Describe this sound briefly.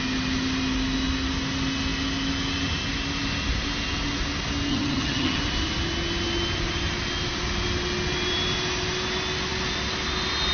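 Jet engine running: a steady rush of noise with a whine whose pitch climbs slowly, in small steps, throughout.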